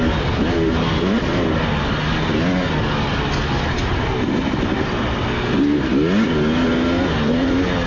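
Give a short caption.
Husqvarna TE300i two-stroke dirt bike engine being ridden, its pitch rising and falling again and again as the throttle opens and closes, over a steady rushing noise.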